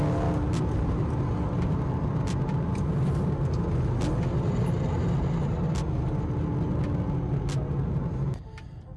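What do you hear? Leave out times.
Mercedes-AMG A35's turbocharged four-cylinder engine pulling hard in Sport Plus mode, heard from inside the cabin: the engine note climbs in pitch several times as it accelerates through the gears, over a steady loud low drone of engine and road, with occasional short sharp cracks.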